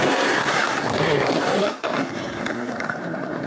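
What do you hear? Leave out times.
Skateboard wheels rolling on asphalt and concrete, broken by sharp wooden clacks of the tail popping and the board landing.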